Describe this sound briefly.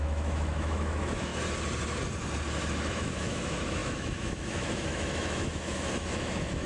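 Garbage truck's diesel engine running under heavy load, a steady low rumble, while its tires push through deep snow drifts.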